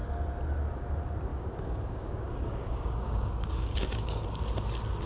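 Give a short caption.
Steady low wind rumble on the microphone.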